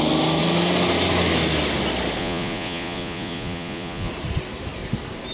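A motor vehicle's engine runs close by, its pitch sinking as it slows and dies away over the first two seconds. After that a steady high insect buzz carries on, with a few short bird chirps near the end.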